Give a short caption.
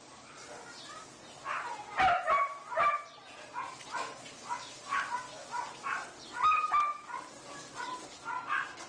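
Siberian husky puppies, about five weeks old, yipping and whimpering in many short, high squeaks throughout, with occasional knocks.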